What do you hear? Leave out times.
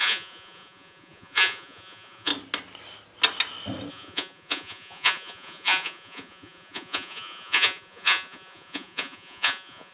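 Light metallic clicks and taps from hand tools working on a cast-iron engine, coming irregularly one or two at a time.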